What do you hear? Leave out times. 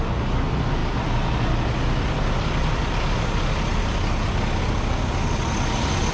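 Semi truck's diesel engine idling close by: a steady, continuous low rumble.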